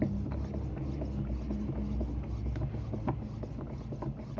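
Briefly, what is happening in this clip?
Air pump inflating a basketball through its needle valve, running slowly with a steady low hum and a continuous scratchy rattle of small clicks.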